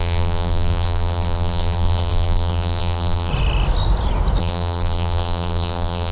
Tempelhofer Feld, Berlin, Deutschland - spring morning ambience
place revisited, warm spring morning, few people, many birds
(Sony PCM D50, DPA4060)